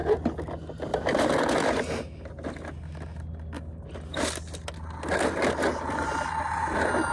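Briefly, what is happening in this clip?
Plastic toy garbage truck and toy bins being handled on rough concrete: several bursts of plastic clattering and wheels scraping, with sharp clicks, over a steady low hum.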